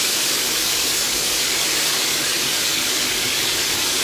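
Lardons, chopped onion and sliced mushrooms frying in hot olive oil in a flat pan, a steady sizzling hiss.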